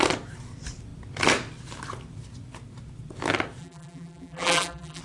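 Tarot cards handled on a cloth-covered table: four short papery rustles, a second or two apart.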